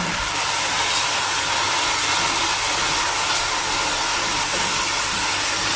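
Finely chopped onions frying in oil in a stainless steel pot: a steady sizzling hiss.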